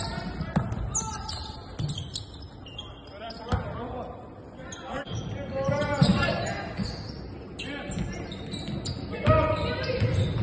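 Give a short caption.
A basketball bouncing on a hardwood gym floor during play, with players and onlookers calling out, all echoing in a large gymnasium.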